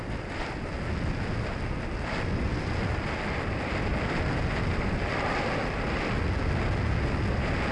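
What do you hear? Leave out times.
Airflow rushing over the microphone of a camera mounted on a model airplane in flight: a loud, continuous rush with uneven low buffeting that swells and dips.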